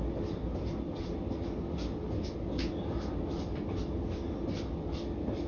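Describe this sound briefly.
Steady low room hum with faint, irregular scuffs and taps of a person moving on the spot while exercising.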